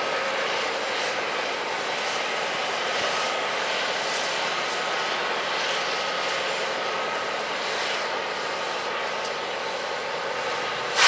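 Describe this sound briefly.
Diesel freight locomotives running, a steady heavy engine drone.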